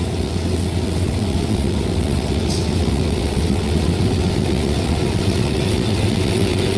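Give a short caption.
Hitachi diesel-electric locomotive 4519 running as it departs and passes at close range.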